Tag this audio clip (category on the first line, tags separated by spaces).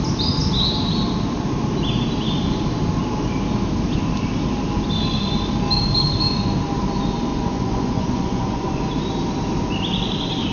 Soundscapes > Nature
alice-holt-forest sound-installation field-recording Dendrophone soundscape nature data-to-sound natural-soundscape artistic-intervention weather-data raspberry-pi modified-soundscape phenological-recording